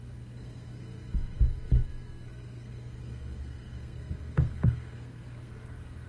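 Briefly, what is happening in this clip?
Knocking on a door.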